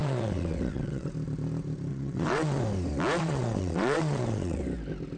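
Triumph Street Triple 765 RS's inline three-cylinder engine, fitted with an SC-Project aftermarket exhaust, revved at a standstill: one throttle blip at the start, then three quick blips a little under a second apart near the middle, each falling back to idle. Very loud.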